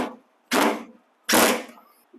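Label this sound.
miter saw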